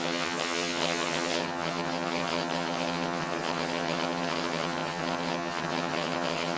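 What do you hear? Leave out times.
Shallow, fast river rushing over a stony bed: a steady, even rushing of water.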